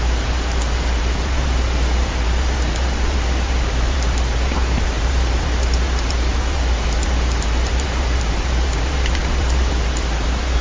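Scattered faint computer mouse clicks over a steady microphone hiss and low hum.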